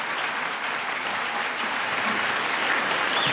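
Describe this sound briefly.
Audience applause in a theatre hall.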